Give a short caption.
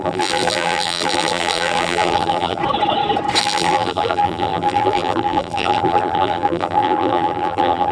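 Bricklaying with hand trowels.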